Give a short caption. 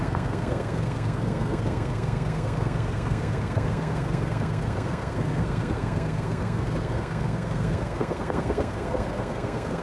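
Small vehicle engine running steadily while driving slowly, its pitch shifting a little with speed, with a hiss of wind and road noise.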